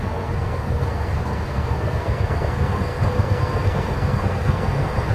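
Sound-design soundtrack of a dense, low rumbling noise with faint steady high tones running through it; it cuts off suddenly near the end.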